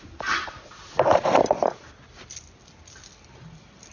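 A quick run of clinks and knocks from small hard objects being handled, a little over a second in, after a soft rustle. A few faint ticks follow.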